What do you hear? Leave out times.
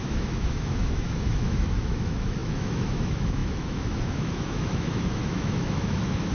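A mountain creek cascading over rocks: a steady rush of white water, with wind buffeting the microphone in uneven low rumbles.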